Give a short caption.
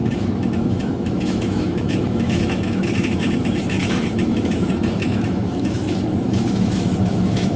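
Paintbrush being drawn along a plaster wall edge: a run of soft, scratchy brush strokes, coming in clusters, over a steady low hum.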